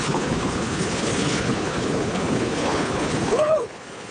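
Ocean surf breaking and washing up a sandy beach, a steady loud rush. Near the end a brief high cry rises and falls, and the rush then drops off suddenly to a quieter background.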